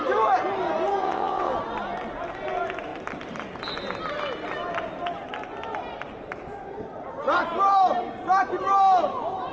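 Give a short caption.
Shouted voices and crowd noise echoing in an indoor arena during a wrestling bout, with scattered short knocks.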